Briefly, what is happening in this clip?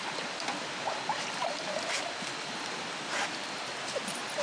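English pointer plunging its muzzle into a metal bucket of water after trout: about five short splashes, with a few brief high whines from the dog in between.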